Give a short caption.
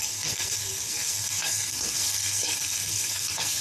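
Chopped mixed vegetables sizzling in hot oil in a kadhai while a metal spatula stirs them.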